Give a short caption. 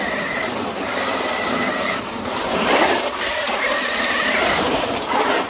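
Losi Super Baja Rey 1/6-scale RC truck driving hard: its electric motor whines, rising and falling with the throttle, while the tyres scrabble over gravel and moss.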